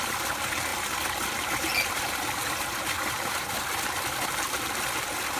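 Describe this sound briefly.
Water pouring from a pipe into a pool, a steady splashing gush that does not change.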